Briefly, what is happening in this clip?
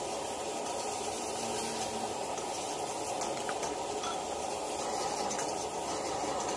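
Stir-frying noodles and vegetables in a wok over a gas wok burner: a steady burner roar and sizzle, with the metal ladle scraping and knocking against the wok.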